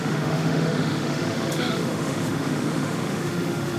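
Steady in-cabin engine drone and road noise from a gutted Honda Civic EG hatchback with a built B20 VTEC, cruising at a constant speed on the highway before the pull. The hum holds an even pitch throughout.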